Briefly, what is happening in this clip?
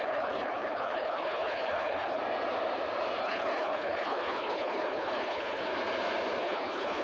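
McDonnell Douglas MD-82 airliner's rear-mounted Pratt & Whitney JT8D turbofan engines, loud and steady as the jet rolls along the runway past the listener.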